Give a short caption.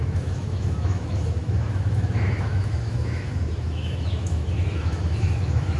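Monsoon wind rumbling steadily on the microphone.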